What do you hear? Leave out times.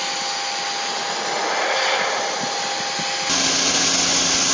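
Electric pressure washer spraying a jet of cold water against the rusty steel inside of an offset smoker's cook chamber and lid: a steady loud hiss of water on metal.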